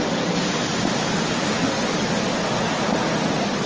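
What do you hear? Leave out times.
Steady outdoor hiss with faint distant voices.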